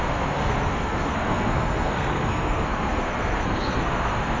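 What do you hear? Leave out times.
Steady outdoor background hiss with a few faint, brief bird chirps scattered through it.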